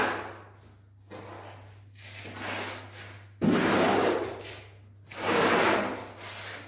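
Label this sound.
plastering tool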